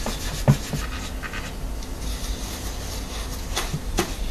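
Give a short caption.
Shop towel rubbing and wiping across the gasket surface of an intake manifold, with a few faint taps and clicks, over a low steady hum.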